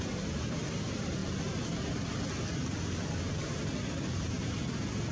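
Steady rumbling background noise, strongest low down with a fainter hiss above, with no distinct animal sound standing out.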